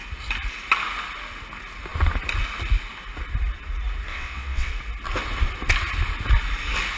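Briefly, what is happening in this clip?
Ice hockey skates scraping and carving on the ice in repeated strides, over a low rumble of wind and movement on a body-worn camera's microphone.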